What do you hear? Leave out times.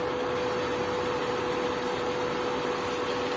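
Induction cooktop running with a steady hum and one constant tone, with the even hiss of chicken curry cooking in the frying pan. A few light taps of a wooden spatula on the pan.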